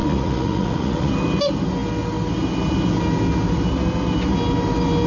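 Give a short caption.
Diesel engine of a Cat 305.5E2 mini excavator running steadily under a constant whine.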